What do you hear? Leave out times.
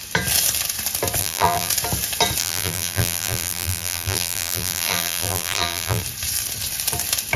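Ginger sautéing in hot olive oil in a pan, a steady sizzle, with frequent clicks, scrapes and a few louder knocks of the utensil stirring against the pan.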